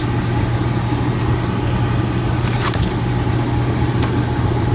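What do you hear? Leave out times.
Steady low hum in the background. Thin pages of a small paperback storybook are flipped by hand.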